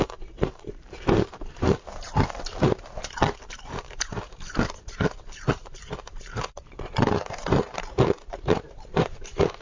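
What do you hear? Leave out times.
A person chewing hard crushed ice right at the microphone.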